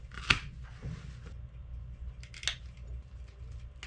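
Heavy-gauge battery cable being cut with hand cable cutters: a sharp snip about half a second in, then another sharp click a couple of seconds later, with faint handling of the cable between.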